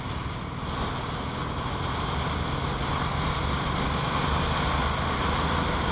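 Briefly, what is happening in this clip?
2007 Yamaha Royal Star Tour Deluxe's V4 engine pulling away.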